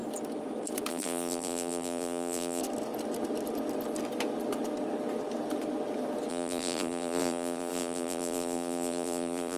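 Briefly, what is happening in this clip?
Steady shop hum with scattered clicks of hand tools on engine parts.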